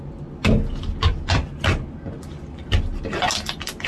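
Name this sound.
slime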